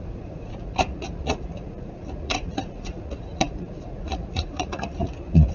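A deck of tarot cards shuffled and cut by hand: the stiff cards click and snap against each other in light, irregular taps. There is a soft thump about five and a half seconds in as a card is set down on the table.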